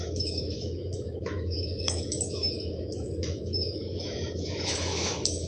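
Plastic bag and plastic sheeting crinkling as a cat's wand toy is dragged across them, in short rustles and clicks with a longer stretch of rustling about four and a half seconds in. Faint high chirp-like notes come and go through it.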